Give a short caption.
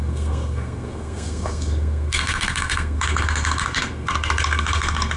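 Fast typing on a freshly built 60% custom mechanical keyboard with lubed Alpaca linear switches, tuned and lubed stabilizers, a tape mod and plate foam.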